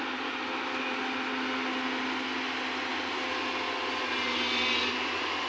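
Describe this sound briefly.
Hyundai Robex 215L crawler excavator's diesel engine running steadily as the machine tracks up onto a flatbed truck and swings round on it.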